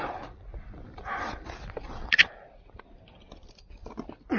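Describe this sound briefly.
A climber breathing hard while scrambling on granite.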